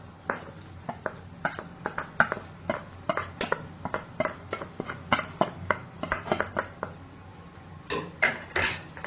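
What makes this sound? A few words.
spatula and pan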